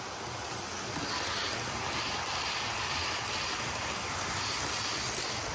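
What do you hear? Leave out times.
00 gauge model Class 73 locomotive and a rake of eight model coaches running round a layout.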